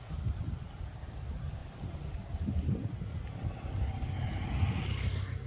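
Wind rumbling on the microphone, with a motorbike passing on the road about three and a half to five and a half seconds in.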